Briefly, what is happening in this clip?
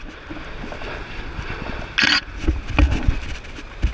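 Handling noise on a GoPro's microphone.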